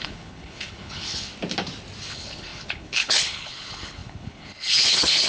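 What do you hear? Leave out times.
Compressed-air blow gun blasting into a small two-stroke carburetor body to clear its passages.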